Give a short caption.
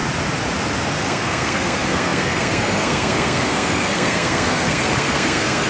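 Waterfalls pouring down a cliff face: a steady, even rush of falling water.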